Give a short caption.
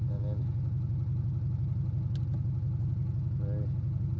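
A vehicle engine idling steadily, a constant low hum with no revving. A few short, faint voice-like sounds come and go over it.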